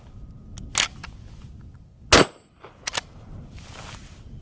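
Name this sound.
shotgun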